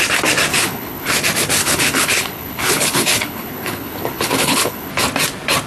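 Hand nail file filing acrylic stiletto nails: faint, quick back-and-forth scraping strokes, about four or five a second, in short runs with brief pauses between them.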